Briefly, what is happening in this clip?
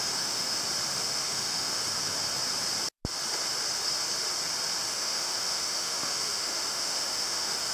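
Steady high-pitched hiss of a night-time insect chorus.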